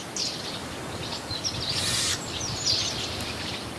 Soundscapes > Nature
House Martins Migratory Behaviour
ORTF set up using Line Audio CM4's. At end of August right through to October, House Martin gather together in large flocks to feed on and off the cliffs below Tantallon Castle in East Lothian, just before they start their journey south to sub-Saharan Africa. Had to cut the low end quite a bit for this as never had sufficient wind protection. There's always next year! Recorded September 6th 2025.
birds, coast, field-recording, house-martin, nature, soundscape